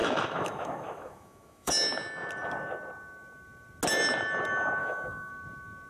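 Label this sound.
revolver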